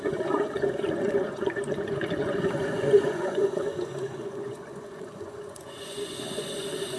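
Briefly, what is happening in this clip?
Scuba breathing through a regulator, heard underwater: slow breaths.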